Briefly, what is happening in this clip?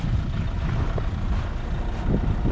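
A steady, low rumble with scattered clicks and knocks.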